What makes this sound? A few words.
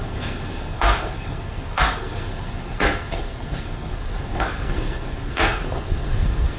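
fighting sticks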